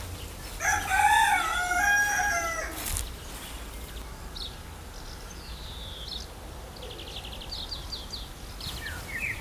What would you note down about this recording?
In Aizier near the Seine river, there's a garden where poultry is shouting unbridled ! This bucolic place is rural and it's relaxing.